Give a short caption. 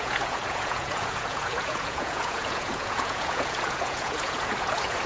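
A stream of running water flowing steadily: an even rush with small scattered splashes.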